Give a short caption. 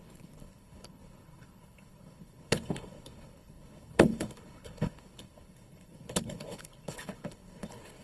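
Sharp knocks and thuds against the wooden fishing boat while a caught sea snake that is still moving is being killed.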